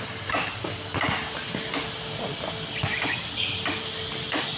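A basketball thudding on a concrete court in play: a few irregular single bounces over faint background noise.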